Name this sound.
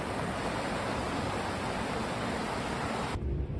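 water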